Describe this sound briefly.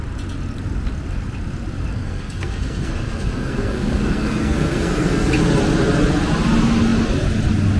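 Road traffic heard from a cycle path beside the road, over a steady low rumble.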